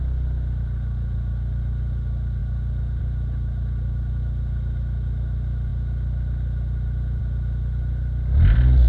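Turbocharged Nissan Micra engine and exhaust running at steady revs under way, heard from beneath the car, the freshly rebuilt engine still being run in. About eight and a half seconds in there is a brief, louder surge with the pitch swinging, then the engine settles back to its steady note.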